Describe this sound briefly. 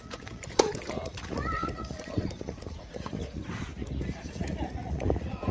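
Outdoor court ambience: wind rumbling on the microphone and faint distant voices.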